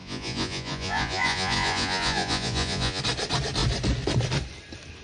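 Rapid, evenly paced scraping on wood for about four and a half seconds, then a single short knock near the end.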